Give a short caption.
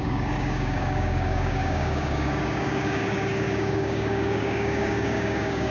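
Diesel engines of road-paving machinery running steadily: an asphalt paver, with other heavy vehicles nearby.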